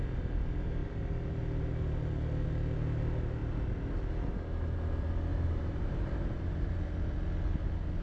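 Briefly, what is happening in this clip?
Motorbike engine running steadily at road speed, heard from the rider's seat, with a continuous rushing noise from the ride.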